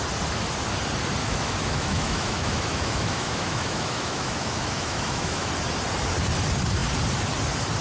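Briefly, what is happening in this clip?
Wind blowing as a steady rushing hiss.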